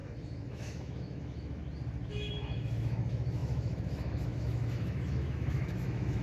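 Street traffic with a low engine rumble that grows louder, and a short vehicle horn toot about two and a half seconds in.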